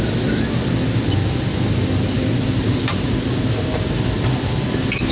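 A steady low rumble with a constant hum in it, and a couple of faint clicks about three seconds in and near the end.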